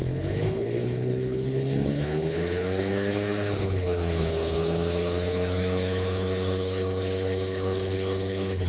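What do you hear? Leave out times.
1975 Suzuki RE5's single-rotor Wankel rotary engine idling.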